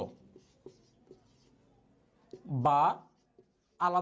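Marker pen writing on a whiteboard: faint short scratches and taps of the strokes. A man's voice speaks briefly at the start and draws out one syllable about three seconds in.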